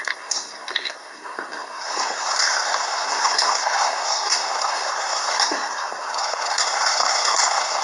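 VEX metal pull toy rolling on its treads, its chain drive rattling steadily. About once a second there is a sharp clack as the dog's follower drops off the cam.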